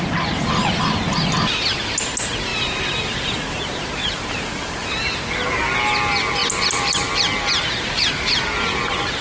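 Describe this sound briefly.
Outdoor bird chorus.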